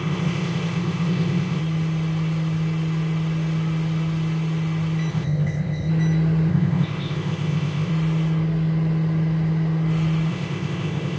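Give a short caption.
Hot air rework station running and heating up.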